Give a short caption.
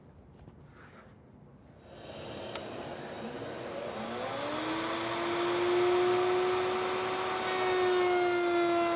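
Router table with a straight bit.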